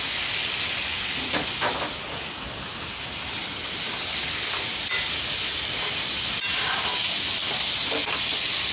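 Beef liver pieces frying faintly in thick spice paste in a frying pan, a low steady sizzle, while a wooden spatula stirs them in with a few light clicks against the pan.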